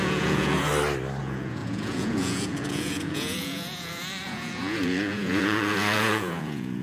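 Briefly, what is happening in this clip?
Motocross motorcycle engines racing, revving up and falling back again and again as the bikes accelerate and back off around the track.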